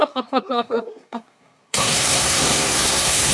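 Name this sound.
voice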